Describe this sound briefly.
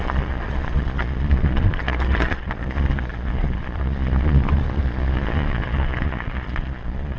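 Heavy wind buffeting on a helmet-mounted GoPro Hero 3's microphone as a mountain bike rides fast down a leaf-covered dirt trail, with occasional faint clicks and knocks from the bike over the ground.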